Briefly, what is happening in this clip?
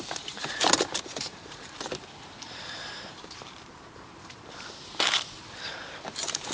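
Plastic CD and DVD cases being handled and shuffled in a bag by gloved hands: scattered clicks and knocks with rustling, in short irregular bursts.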